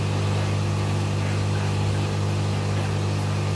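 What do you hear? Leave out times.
Aquarium pump running with a steady, unchanging mechanical hum.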